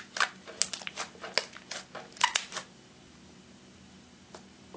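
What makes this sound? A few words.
slime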